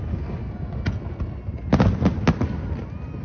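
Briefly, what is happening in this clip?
Fireworks display.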